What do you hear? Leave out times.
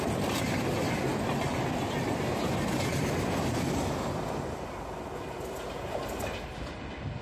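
Express passenger train passing at speed close by: a heavy rumble of coach wheels on the rails with sharp clickety-clack strokes.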